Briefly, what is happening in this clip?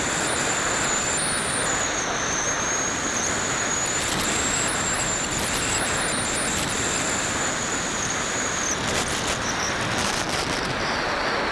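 Wind rushing over a Parkzone Radian model glider's onboard camera in flight, a steady hiss. A thin high whine wavers in pitch above it.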